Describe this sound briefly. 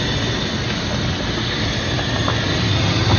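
Pot of water boiling on a gas stove burner, a steady bubbling.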